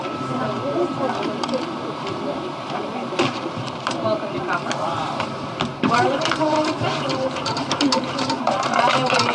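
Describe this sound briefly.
Indistinct background talk in a casino studio, with scattered light clicks and taps.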